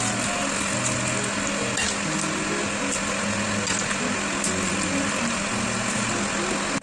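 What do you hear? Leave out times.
Metal spatula stirring and scraping grated radish mixture around a large steel wok over a steady hiss, with a few sharp clinks of the spatula against the pan.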